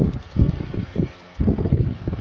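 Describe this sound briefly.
Air from a ceiling fan buffeting the phone's microphone in irregular low rumbles, over the fan's faint steady whoosh.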